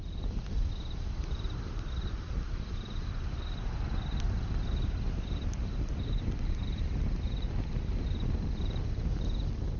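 Crickets chirping about twice a second over a low steady rumble, with scattered sharp pops of a crackling fire.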